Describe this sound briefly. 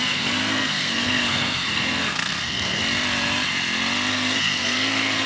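Brush cutter engine running steadily, its pitch dipping and recovering in quick, regular sweeps as the blade swings through grass.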